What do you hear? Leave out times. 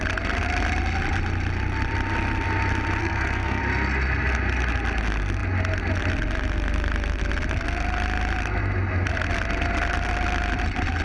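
Kart engine under way, its pitch rising and falling again and again as the kart accelerates and slows through the corners, with heavy wind rumble on the onboard microphone.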